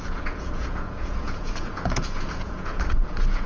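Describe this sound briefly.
Trading cards being handled and flipped through by hand, with soft sliding and rubbing of card stock and a few light ticks.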